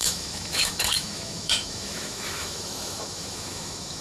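Aluminium screw cap of a green soju bottle being twisted open: a quick cluster of sharp clicks, then three or four more single clicks within the next two seconds as the cap's seal breaks.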